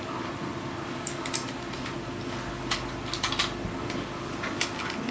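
Scattered light plastic clicks and taps from an M57C camera quadcopter's body and camera being handled, a cluster of them about halfway through, over a low steady hum.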